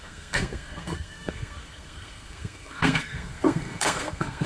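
Handling noise of a large, heavy telescope eyepiece being lifted out of its cardboard box: soft rustling with a few sharp knocks, the loudest a little past three and a half seconds in.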